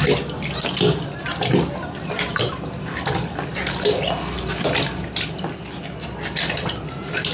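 Water sloshing and splashing in a plastic tub as a hand pushes filled water balloons around, with irregular splashes and drips.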